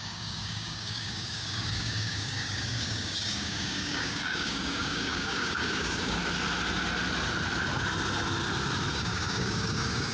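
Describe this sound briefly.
Tractor-trailer semi trucks going by on wet pavement.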